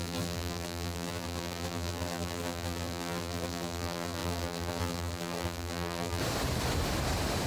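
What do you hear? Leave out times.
Steady rush of water from the canyon's waterfalls and mountain stream, an even noise that holds at one level throughout.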